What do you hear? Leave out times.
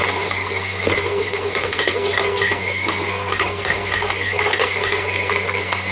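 KitchenAid Heavy Duty stand mixer running steadily, its motor and gearing whirring as the dough hook kneads a firm, dry brioche dough, with scattered light knocks throughout.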